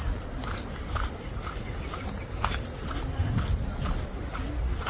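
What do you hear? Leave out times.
A chorus of insects in a steady, high-pitched drone.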